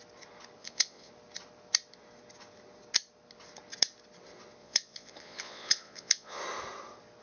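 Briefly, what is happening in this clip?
Sharp plastic clicks, about seven at irregular spacing, from a car turn signal switch assembly being handled and worked with the fingers; the switch's stalk has broken off.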